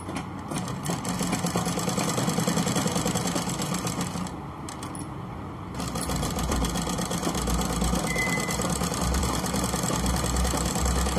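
A domestic straight-stitch sewing machine running fast and evenly as it stitches fabric. It stops briefly about four seconds in, then runs on.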